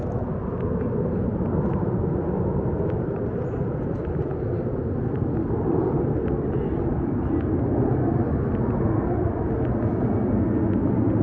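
Steady low rumble of distant engine noise, slowly growing louder.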